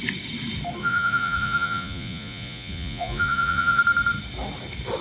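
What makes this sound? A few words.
animal call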